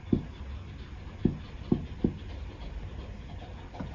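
Marker writing on a tabletop easel pad: faint strokes with several short taps as the marker tip lands on the surface.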